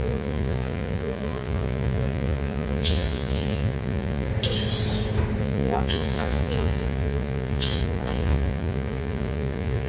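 A metal spoon clinking and scraping against a stainless steel pan as pieces of pork are lifted out of their cooking liquid, in several short bursts over a steady low hum.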